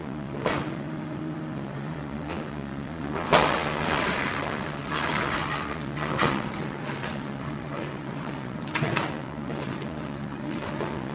Soundscapes > Urban
A work crew demolishing a house. An excavator tears away at the structure as various other machines and trucks work to haul away the debris. Lots of crisp crunching. Eventually the excavator is able to push the house down while the other workers cheer and celebrate.
outside, crunch, wood, ambience, loud, urban, work, machinery, noise, city, crash, field-recording, destruction, bang, demolition